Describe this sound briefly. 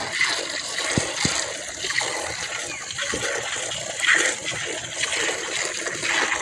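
Milk squirting in streams into a steel pail as a water buffalo is milked by hand, in a steady rhythm of short hissing squirts.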